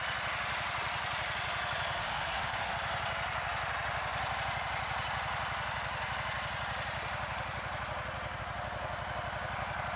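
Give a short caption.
2012 Can-Am Spyder RTS SE5's Rotax 998 V-twin idling steadily, just after being started.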